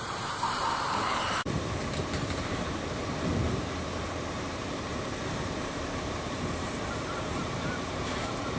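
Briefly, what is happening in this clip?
Steady rushing noise of fire hose streams spraying water, with fire apparatus running underneath.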